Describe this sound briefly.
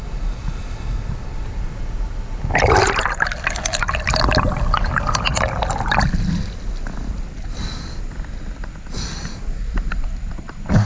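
Muffled rushing and rumbling of water heard through an underwater camera while freediving.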